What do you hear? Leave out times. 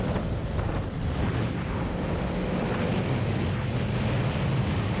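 Polaris Sportsman 570 ATV's single-cylinder engine running as the quad drives over a rough dirt track, its note rising and falling with the throttle. Wind buffets the helmet-mounted microphone throughout.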